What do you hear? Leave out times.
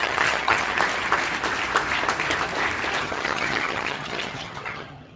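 Audience applauding a winner.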